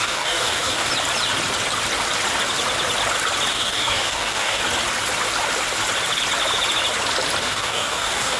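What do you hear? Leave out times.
Steady rush of water from a small waterfall and the rocky stream below it, splashing and trickling without pause.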